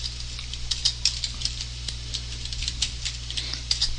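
Computer keyboard being typed on: irregular keystroke clicks, several a second, over a steady low electrical hum.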